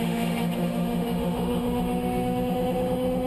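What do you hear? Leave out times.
Porsche 924 race car's four-cylinder engine heard from inside the cockpit, pulling hard at steady high revs.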